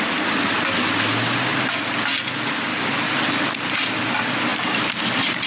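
Steady rush of fast river water, broken by scattered sharp clicks and taps.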